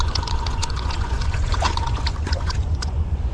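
Fishing reel being wound in: a rapid run of clicks that thins out about three seconds in, over a steady low rumble.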